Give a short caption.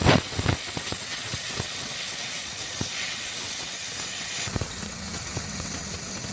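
Gas welding torch flame hissing steadily while filler rod is melted into a weld on a steel pipe.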